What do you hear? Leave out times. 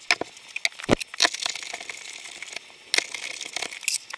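Workshop handling noises while a cylinder goes onto a Rotax two-stroke twin.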